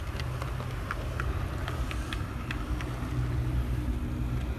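Tenshodo HO-scale brass EF58 electric locomotive running along the track, its Copal motor and TA gear drive giving a steady low hum. Scattered light clicks come from the wheels on the track.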